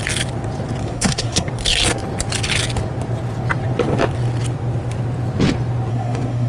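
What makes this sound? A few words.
masking tape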